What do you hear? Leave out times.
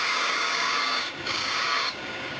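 Turning tool cutting a spinning wooden spindle on a lathe: a continuous scraping hiss as shavings peel off the wood, over a steady machine whine.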